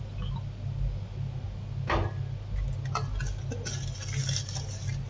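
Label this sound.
glassware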